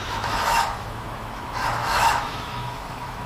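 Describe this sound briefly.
Brand-new three-corner file being pushed across the mashed first threads of a one-inch screw held in a vise, dressing the threads: three slow, faint rasping strokes.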